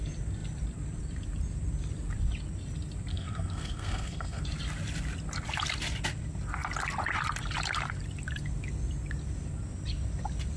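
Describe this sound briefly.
Water sloshing and dripping in a plastic basin as a squid is rinsed and cleaned by hand.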